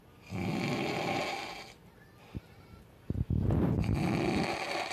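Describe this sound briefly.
A man snoring loudly in his sleep.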